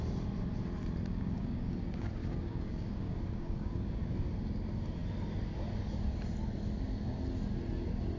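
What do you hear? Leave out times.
Motorcycle engine idling steadily.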